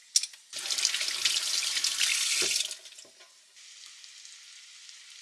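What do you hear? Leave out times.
Food sizzling in an oiled frying pan, with sharp knife strokes on a wooden cutting board as cabbage is shredded.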